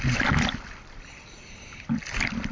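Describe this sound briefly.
Sea water splashing and sloshing around a camera held at the surface in choppy open water, in irregular bursts.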